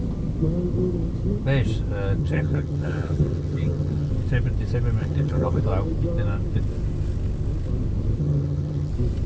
taxi driver commenting his sunday work and the atmosphere of soccer fans in his city. recorded june 15, 2008. - project: "hasenbrot - a private sound diary"
Saint Gallen, Switzerland